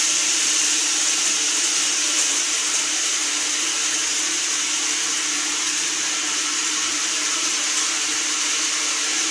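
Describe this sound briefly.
Model electric train running on the layout's track.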